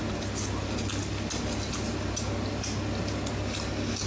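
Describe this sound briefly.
Close-miked eating sounds of peeled shrimp being bitten and chewed: irregular sharp little clicks and wet smacks, over a steady low hum.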